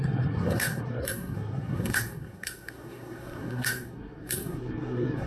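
Zippo lighter's hinged metal lid being flicked open and snapped shut, a run of sharp metallic clicks. The loudest come about two and three and a half seconds in.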